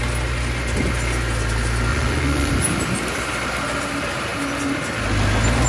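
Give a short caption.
Diesel engine of a small Komatsu crawler bulldozer running steadily under load while it pushes soil with its blade.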